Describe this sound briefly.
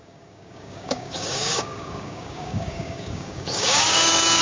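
Cordless drill-driver running in five short bursts, each spinning up to a steady whine, as it drives in the bolts of a Honda CD-70 engine's crankcase cover; light clicks of handling between bursts.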